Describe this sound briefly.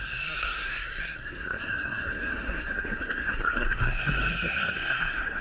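A scuba diver breathing through a regulator, heard through an underwater camera housing.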